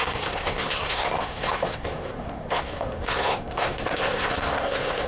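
Cardboard shipping box being handled and opened: packing tape slit with a pointed metal tool and the flaps pulled open. An irregular run of scrapes, rustles and small sharp clicks.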